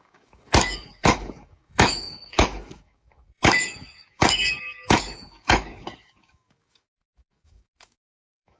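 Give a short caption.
Revolver shots fired in quick pairs, each with a brief metallic ring.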